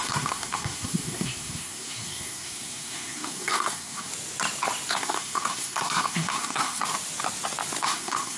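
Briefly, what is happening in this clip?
Hoofbeats of a gaited sorrel horse moving in a quick, even rhythm of sharp clicks.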